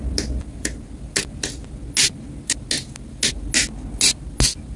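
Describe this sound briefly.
Godhand hobby nippers snipping plastic model-kit parts off their runners.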